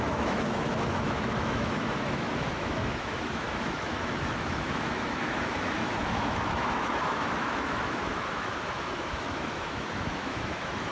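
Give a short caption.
Steady rush of a rain-swollen, muddy river, with the noise of passing road traffic swelling and fading over it.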